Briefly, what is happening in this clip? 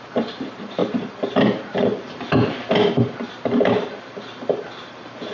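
Brass bezel of a marine chronometer case being turned backwards on its fine threads: a run of light clicks and rubs.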